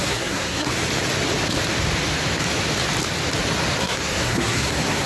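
Footsteps through dry fallen leaves and twigs on a woodland slope: irregular crunches and snaps, about one every second or so, over a steady rushing noise.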